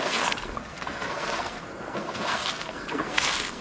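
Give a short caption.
Someone wading through a shallow, stony river: water swishing and splashing with each step over running water.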